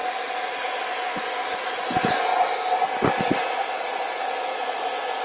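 Hands-free pet dryer blowing steadily through its flexible hose, a continuous rush of air with a faint hum. A few soft thumps come near the middle.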